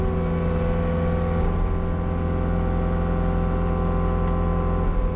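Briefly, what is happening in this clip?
Diesel engine of a heavy land-clearing machine running steadily under load.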